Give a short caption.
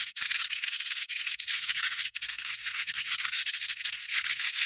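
Velcro hook tape scratched against loop fabric: a continuous, crunchy, scratchy rasp, high in pitch and full of fine crackle.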